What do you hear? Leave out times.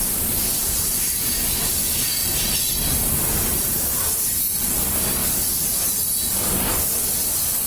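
Loaded coal train's hopper cars rolling slowly past close by: steel wheels rumbling and clacking on the rails, with a thin high wheel squeal. The sound swells and dips as each car goes by.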